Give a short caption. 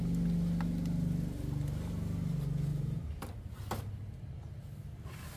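Small motorbike engine running steadily.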